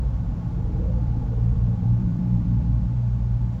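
A low, steady-pitched hum that swells to its loudest about two seconds in and then fades away.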